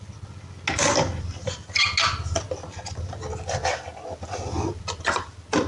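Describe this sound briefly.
Cardboard smartwatch packaging being handled: scattered scrapes, taps and sliding as the box is turned over and a black inner box is slid out.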